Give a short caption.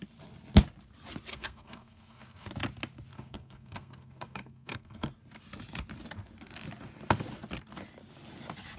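Cardboard box and plastic blister-tray packaging being handled: crinkling, scraping and scattered sharp clicks and taps.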